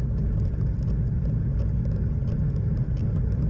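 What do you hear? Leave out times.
Wind buffeting a riding cyclist's camera microphone, mixed with tyre noise on the tarmac: a loud, steady low rumble.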